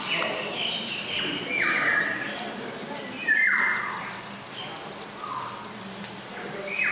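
Lesser whistling ducks and their ducklings calling: a run of short, high whistled notes, several stepping or sliding down in pitch, the loudest about three and a half seconds in.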